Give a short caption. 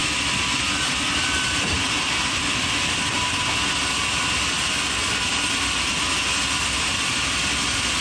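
Steady, unchanging machine noise with a hiss, holding level throughout.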